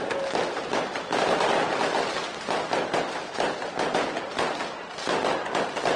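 Handheld spark-spraying fireworks on sticks hissing and crackling, with a rapid, irregular run of sharp cracks and bangs, a few each second.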